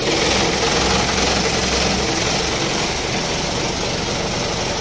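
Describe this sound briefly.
Isuzu 6BG1 inline-six diesel engine running steadily just after being started, with a diesel knock.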